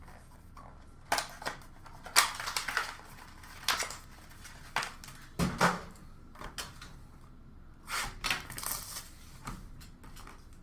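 Hockey card packs being handled and opened: intermittent crinkling and rustling of plastic wrappers, with scattered light clicks and taps as cards and packs are set down.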